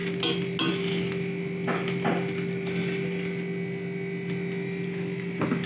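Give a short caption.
A metal spatula scraping and tapping against a stainless-steel frying pan as an omelette is lifted out, with a few scattered light knocks over a steady low hum.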